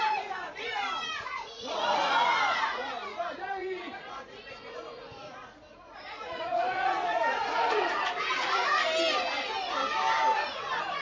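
Many voices shouting and calling over one another, several of them high-pitched, with a lull of a couple of seconds around the middle before the shouting picks up again.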